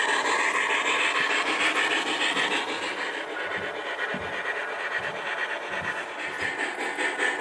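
HO scale MTH model train running along the layout track: a steady hiss with fast, even ticking. It is loudest at the start as the cars pass close, eases off, then builds again near the end.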